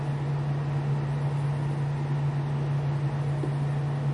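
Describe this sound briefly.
A steady low hum: one strong constant low tone over an even haze of noise, without change.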